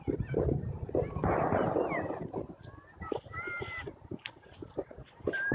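Fireworks: one sharp bang about one and a half seconds in, followed by a crackling tail, with scattered smaller pops around it.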